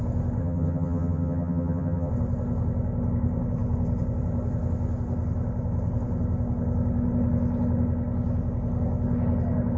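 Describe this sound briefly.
Boat engine running steadily, a constant low drone.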